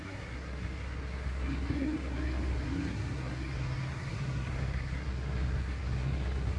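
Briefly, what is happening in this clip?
A steady low rumble with a few faint held tones above it.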